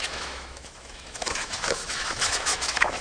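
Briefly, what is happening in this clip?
Irregular rustling and light knocks of a printed book being handled and its pages leafed through.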